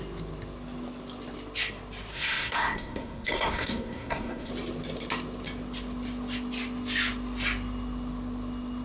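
Stainless-steel dog bowl clanking as it is handled and set into its metal stand: one sharp clank about three seconds in, then a string of lighter clinks and scrapes that stop near the end.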